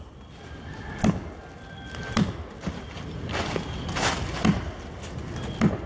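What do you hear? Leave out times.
Axe blows chopping into the trunk of a dead standing tree.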